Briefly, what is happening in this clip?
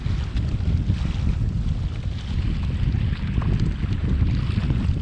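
Gusty wind buffeting the camera microphone in a heavy, uneven low rumble, over water washing against a sailing kayak's hull.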